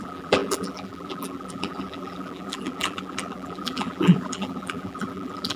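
Instant fried noodles being chewed, with a metal fork clicking and scraping irregularly against a ceramic bowl as more noodles are twirled up, one heavier knock a little after four seconds. A faint steady high whine runs underneath.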